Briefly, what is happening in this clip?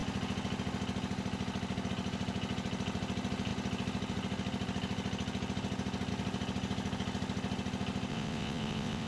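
Engine of a motorized wooden country boat running steadily, an even drone that does not change.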